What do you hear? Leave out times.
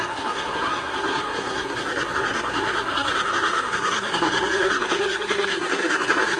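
Model railroad freight cars rolling past on metal track, a steady rolling rush whose tone slowly sweeps and shifts as the cars go by close.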